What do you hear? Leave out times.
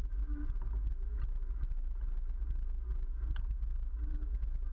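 Sportfishing boat's inboard engines running steadily at trolling speed, a deep, even drone, with scattered light clicks.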